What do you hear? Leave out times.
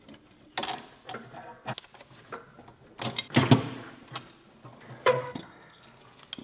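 Irregular metal clanks, knocks and scrapes as the inlet manifold is worked loose and lifted off the engine by hand.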